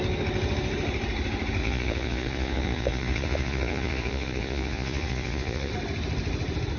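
Steady low rumble of vehicle noise, with one sharp click about two and a half seconds in.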